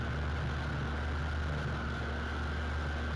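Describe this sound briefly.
String trimmer (weed eater) engine running steadily, very loud, with a high steady whine as its line cuts grass.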